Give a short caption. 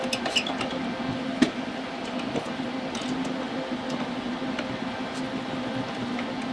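Scattered light metallic clicks and taps from pliers working a bent wire piece at an aluminium tail light.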